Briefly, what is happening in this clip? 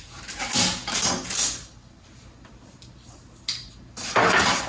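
Cardboard packing inserts being handled and set down on a microwave's top: scattered knocks and scrapes.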